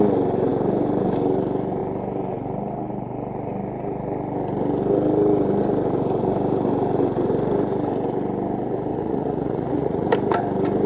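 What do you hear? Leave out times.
Briggs & Stratton single-cylinder four-stroke engine of a petrol push mower running at a steady speed while cutting grass.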